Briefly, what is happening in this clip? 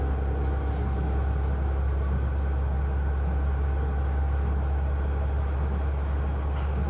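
KiHa 110 diesel railcar running along the line.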